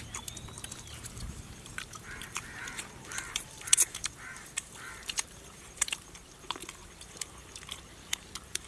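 Close-up eating sounds: wet chewing, lip-smacking and finger-sucking clicks as a man eats saucy pepper chicken with his fingers. A run of short chirping calls sounds between about two and five seconds in.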